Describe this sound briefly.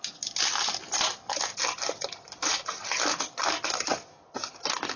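Paper wrappers of Topps Heritage baseball card packs crinkling and tearing as they are peeled open, with the cards inside rustling, in quick crackly runs.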